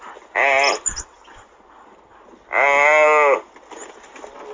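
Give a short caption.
Gemsbok (oryx) bleating in distress as African wild dogs feed on it alive.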